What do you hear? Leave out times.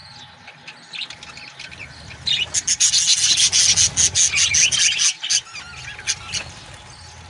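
Small yellow-green pet parrots chirping and chattering at a clay-pot nest, with two loud bursts of rapid, busy chatter.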